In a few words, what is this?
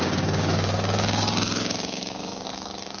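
truck engine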